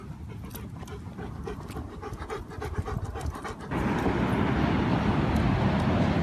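Rottweiler panting. About three and a half seconds in, a steady, louder rushing noise cuts in abruptly.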